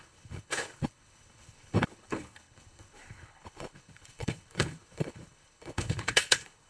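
Handling of hard plastic Ryobi 18V tool gear: scattered single knocks and clicks as a battery is taken up. About five and a half seconds in there is a louder quick run of clacks as the impact wrench is pressed down onto its battery.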